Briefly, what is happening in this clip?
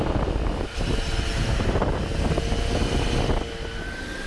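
Kawasaki Z900's inline-four engine accelerating hard, its revs climbing in several rising sweeps as it pulls through the gears, under heavy wind rush on the camera.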